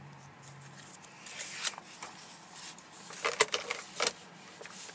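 Sheets of paper being handled and swapped, with short rustles and crackles about one and a half seconds in and a denser burst of them between about three and a half and four and a half seconds in.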